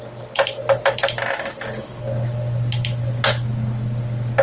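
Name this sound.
computer mouse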